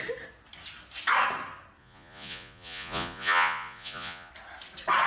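French bulldog puppy barking three times, about two seconds apart, while it tugs at a mop, with smaller scuffling noises in between.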